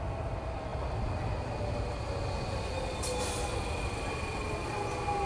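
Underground train running alongside the platform, a low rumble with a whine of several tones falling slowly in pitch as it slows, and a brief high hiss about three seconds in.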